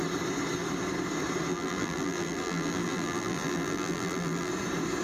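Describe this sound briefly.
Homemade gas-fired foundry furnace running at full heat while melting aluminium: a loud, unchanging burner roar with a steady low hum in it.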